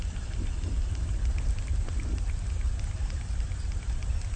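Steady low rumble of wind buffeting the camera microphone, with faint scattered ticks above it.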